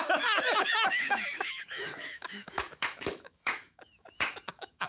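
Laughter, then a run of short, sharp, irregular clicks or knocks, about half a dozen in the last few seconds.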